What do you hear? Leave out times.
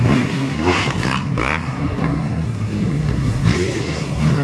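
Several motocross dirt bikes racing, their engines revving up and falling back again and again as they overlap, over a steady low engine drone.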